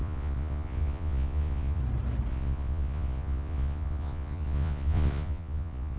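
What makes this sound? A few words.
bus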